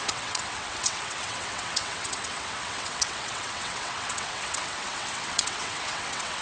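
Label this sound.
rain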